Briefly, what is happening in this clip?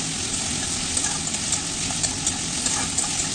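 Sliced onions frying in oil in a kadai, sizzling steadily, with scattered clicks and scrapes of a metal spatula stirring them.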